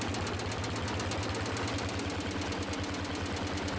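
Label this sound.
tractor engine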